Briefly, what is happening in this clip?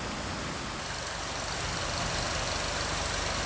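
A motor engine running steadily under a rushing noise.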